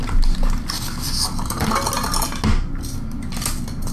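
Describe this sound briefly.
Hands opening a Leaf Ultimate Hockey card box and handling its contents: irregular clicks, taps and rustles of cardboard, wrapping and plastic card holders.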